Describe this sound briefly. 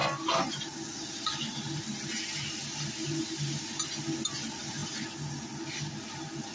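A spatula stirring turkey berries and petai beans through spice paste in a steel wok, with a steady frying sizzle and irregular clicks and scrapes of the spatula against the pan.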